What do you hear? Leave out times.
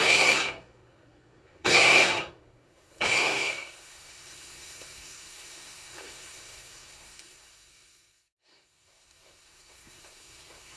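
Onions, sugar snap peas, red bell pepper and garlic sizzling in a frying pan as they are stirred.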